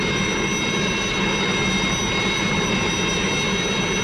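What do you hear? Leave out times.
Turbine helicopter engine spooling up.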